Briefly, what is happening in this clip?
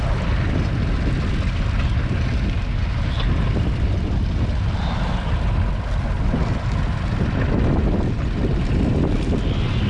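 Nuffield 3/42's 2.8-litre three-cylinder diesel engine running steadily under load, pulling a two-furrow reversible plough through stubble.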